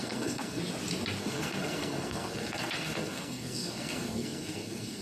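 Irregular light clicks and taps from someone working at a laptop and fiddling with its display cable, with a quick cluster of louder clicks about three seconds in.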